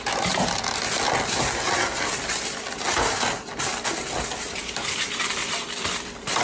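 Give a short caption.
Hands handling small hard objects: irregular clicks and clatter with some crinkling.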